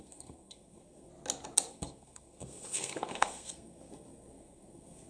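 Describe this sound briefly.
LEGO bricks clicking and rattling as pieces are handled and pressed together, in irregular small clicks with a few louder clatters.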